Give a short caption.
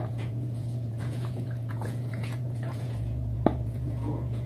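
Tufted capuchin monkey drinking from an empty plastic soda bottle: a few light clicks and taps of the plastic against its teeth and hands, over a steady low hum.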